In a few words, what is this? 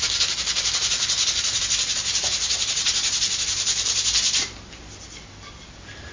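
sandpaper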